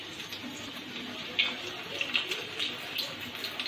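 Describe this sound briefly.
Paste-coated chicken pieces deep-frying in hot oil.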